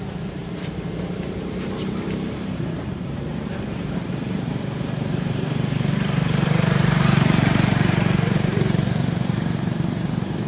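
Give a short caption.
A motor vehicle passing.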